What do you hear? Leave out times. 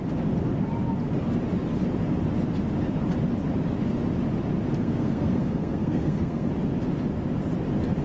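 Steady cabin noise of an Airbus A380-800 in cruise: an even, low rumble of airflow and engines, with a few faint clicks.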